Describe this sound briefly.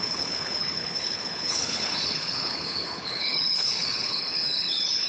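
London Underground 1973 Stock train slowing into a station platform. Its motor whine falls steadily in pitch while the wheels click over rail joints.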